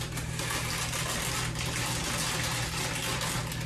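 Chia seeds being poured into a measuring cup: a fast, continuous patter of tiny seeds over a steady low hum.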